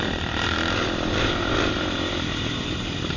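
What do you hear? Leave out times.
Trail motorcycle engine running as it rides a dirt track, its pitch rising and falling with the throttle, heard from the rider's own bike.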